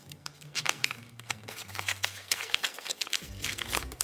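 Paper crinkling and rustling in quick, irregular crackles as a small folded note is pulled out and unfolded.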